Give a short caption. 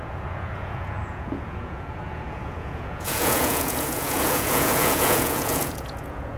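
Garden hose with a pistol-grip spray nozzle squeezed on and off, water spraying onto freshly dug potatoes in a plastic tub. It comes as a hiss in several bursts.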